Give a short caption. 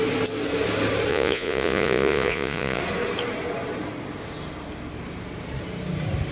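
Close-up sounds of eating crab.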